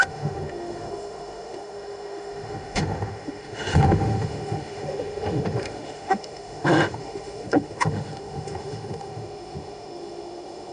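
Underwater sound through a camera housing: a steady low hum under several bursts of gurgling from a scuba diver's exhaled bubbles, with a few sharp knocks. The loudest bursts come about four and seven seconds in.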